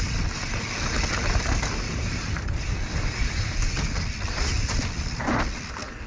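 Wind rumbling on the action camera's microphone and knobby tyres of an enduro mountain bike rolling fast over a dry dirt singletrack, with the bike's chain and parts rattling over the bumps.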